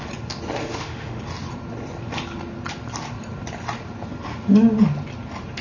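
Close-up eating sounds: noodles slurped and chewed, with many small clicks of chopsticks and a spoon against bowls. A short voiced sound comes about four and a half seconds in.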